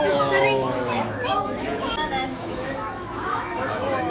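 Children's voices, high-pitched and excited, talking and calling out over the chatter of other visitors. The words are not clear.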